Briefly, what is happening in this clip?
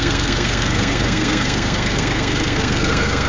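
A motor running steadily.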